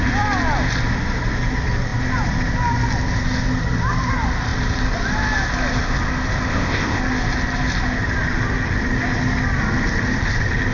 Soundscapes > Nature
Dendrophone is a site-specific sound installation by Peter Batchelor located in Alice Holt Forest, Surrey, UK, that transforms local environmental data into immersive sound textures. These recordings are made directly from the installation’s multichannel output and capture both its generative soundscape and the ambient natural environment. The sounds respond in real-time to three key ecological variables: • Humidity – represented sonically by dry, crackling textures or damp, flowing ones depending on forest moisture levels. • Sunlight energy – conveyed through shifting hissing sounds, juddery when photosynthetic activity is high, smoother when it's low. • Carbon dioxide levels – expressed through breathing-like sounds: long and steady when uptake is high, shorter and erratic when it's reduced. The installation runs on a DIY multichannel system based on Raspberry Pi Zero microcomputers and low-energy amplifiers.
alice-holt-forest, artistic-intervention, data-to-sound, Dendrophone, field-recording, modified-soundscape, natural-soundscape, nature, phenological-recording, raspberry-pi, sound-installation, soundscape, weather-data